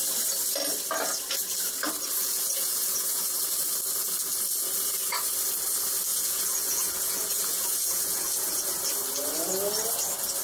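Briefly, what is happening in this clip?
Chicken breasts frying in a non-stick pan, sizzling steadily, with a few sharp clicks of pans or utensils along the way.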